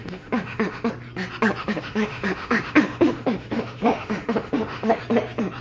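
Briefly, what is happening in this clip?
Spider monkeys calling.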